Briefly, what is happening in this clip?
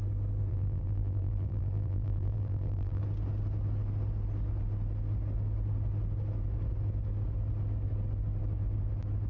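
Car engine and road noise from inside a moving car.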